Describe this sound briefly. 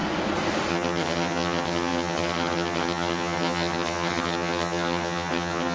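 Steady, even rushing noise, like distant running water, with no distinct events.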